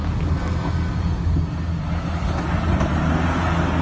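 Jeep Cherokee XJ's engine running steadily under load as it crawls up a rock ledge, with tyres scrabbling on rock and dirt growing louder about three seconds in.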